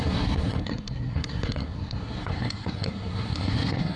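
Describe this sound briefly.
Aerial firework shells bursting one after another.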